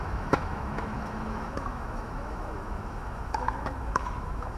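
Tennis ball knocks on an outdoor hard court over steady background noise. A sharp pop comes about half a second in, a few lighter ball bounces follow, and the serve is struck a little after four seconds in.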